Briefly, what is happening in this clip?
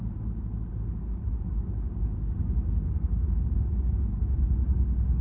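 2006 Dodge Charger R/T's 5.7-litre HEMI V8 running steadily under way, heard from inside the cabin over road noise.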